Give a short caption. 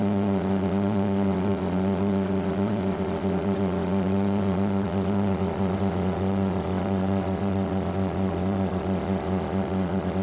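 Rotax 912S flat-four engine and propeller of a Titan Tornado light aircraft running steadily in flight, heard from inside the cabin as a constant drone.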